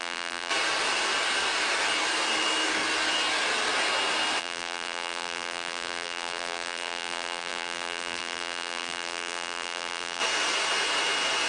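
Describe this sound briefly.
Handheld hair dryer running steadily at close range while blow-drying hair: a constant rushing blast of air with a thin, steady high whine.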